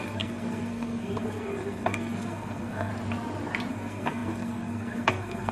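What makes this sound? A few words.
spatula stirring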